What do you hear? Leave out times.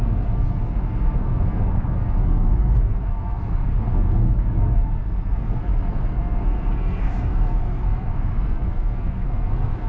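Road and tyre noise heard inside the cabin of a Tesla Model X electric SUV driving along a country lane.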